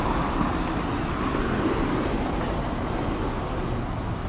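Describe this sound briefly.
City street traffic: a steady wash of cars, buses and trucks passing on a busy avenue, with a continuous low engine rumble.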